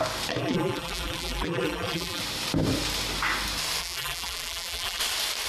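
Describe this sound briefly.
Food frying in a pan, a steady sizzle.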